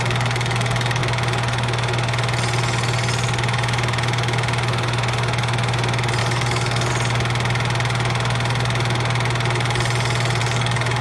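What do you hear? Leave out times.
8mm film projector running: a steady mechanical hum with a strong low drone, unchanging throughout.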